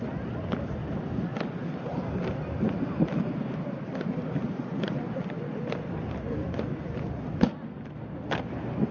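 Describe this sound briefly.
A rifle drill squad's boots stamping on pavement in unison.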